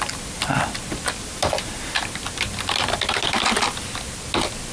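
Typing on a computer keyboard: a few separate keystrokes, then a quick run of keys about three seconds in, and one more key near the end.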